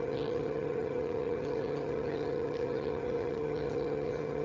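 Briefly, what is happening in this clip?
A steady machine hum with a strong, even pitch and several lower tones under it, unchanging throughout, with a few faint light ticks from handling the banana bunch.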